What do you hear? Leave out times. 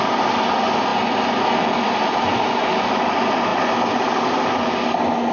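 Steady road and tyre noise of a car driving at freeway speed, heard inside the cabin, with a faint low hum underneath.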